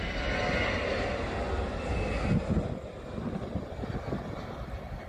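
Jet engines of an Airbus A320-family airliner at takeoff thrust during the takeoff roll: a loud, steady rushing noise over a deep rumble. The higher hiss fades about three seconds in.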